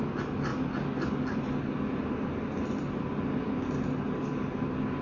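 A few scattered soft clicks of a computer mouse and keyboard over a steady low background hum.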